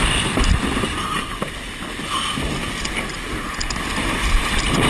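Windsurf board sailing at speed over small chop: a steady rush of water and wind on the microphone, with a few sharp knocks of the board and rig against the waves, the loudest near the end.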